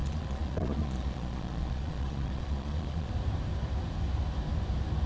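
Steady low background rumble, with one sharp click about half a second in and a few faint ticks around it.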